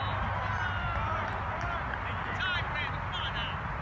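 Scattered shouting voices of soccer players and onlookers across an open field, several calls overlapping and rising and falling, over a steady low rumble.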